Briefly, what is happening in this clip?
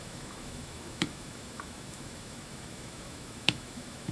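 Scattered faint clicks and ticks, about ten at irregular intervals, from a gloved hand gripping and tilting a wet paint-pour canvas.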